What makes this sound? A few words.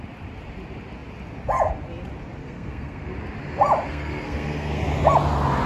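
dog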